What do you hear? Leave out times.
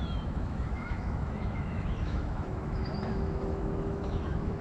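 Birds giving several short, high calls that slide downward in pitch, over a steady low rumble of wind on the microphone.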